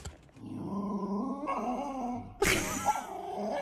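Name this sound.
dog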